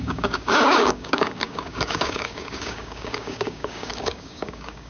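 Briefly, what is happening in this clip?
Hands handling a plastic piping bag and a soft squishy toy.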